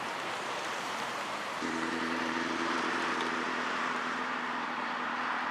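Steady outdoor noise, joined about one and a half seconds in by a steady low mechanical hum.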